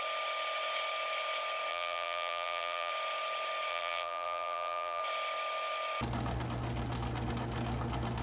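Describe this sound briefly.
Atlas metal lathe running in back gear while a parting blade cuts into a 4140 steel bar: a steady whine over cutting hiss with no chatter, the headstock's babbitt bearings freshly re-shimmed.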